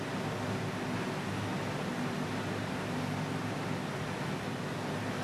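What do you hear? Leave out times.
Large floor fan running with a steady rushing hum.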